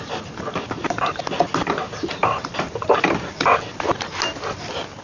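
Die cutting a 5BA thread on a small high-tensile steel valve stem, turned by hand in a lathe die holder: irregular small scrapes, creaks and clicks, with one sharp click about four seconds in.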